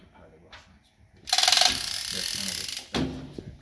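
Winch mechanism of a missile-loading trolley being worked to hoist an RBS-15 anti-ship missile onto a Gripen wing hardpoint: a loud, rapid mechanical run lasting about a second and a half, starting midway and ending in a knock.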